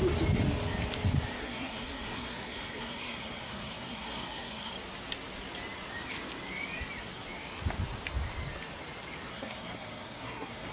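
Insects trilling steadily on one high pitch in the background. A few low rumbles and thumps come near the start and again about seven and a half seconds in.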